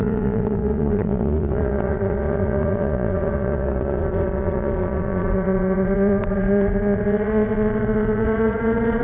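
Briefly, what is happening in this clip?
Yamaha MT-09's inline three-cylinder engine, breathing through a Yoshimura R55 slip-on exhaust, running under way at steady cruising revs with gentle rises and falls in pitch.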